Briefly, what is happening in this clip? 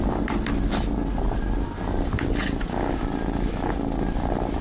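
A cat purring steadily, with a few sharp crinkles and scratches as a kitten paws and rolls about in a paper bag.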